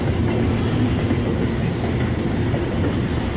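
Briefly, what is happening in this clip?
Freight train passing close by.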